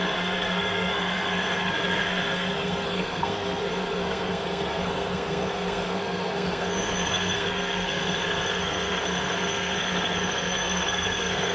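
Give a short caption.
Metal lathe running while a parting tool cuts into the piston stock, with a steady motor hum.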